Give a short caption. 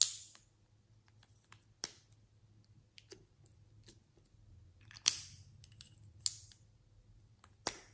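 Small plastic toy lipsticks and caps clicking and tapping as they are handled and set into slime. There are about five sharp, loud clicks spread through the stretch, with fainter ticks between them, over a low steady hum.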